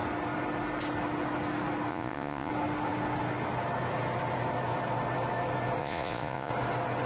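Colchester Student 1800 lathe running with no cut, its chuck spinning under the 3 hp motor, giving a steady hum and whine from the headstock gearing. A couple of faint clicks come through about a second in and near the end.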